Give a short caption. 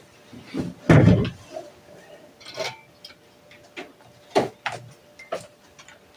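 Scattered knocks and clatter of tools being handled on a wooden workbench, about seven separate knocks.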